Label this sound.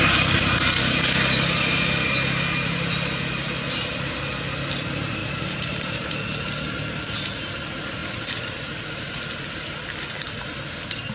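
traffic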